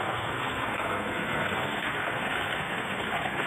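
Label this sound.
rain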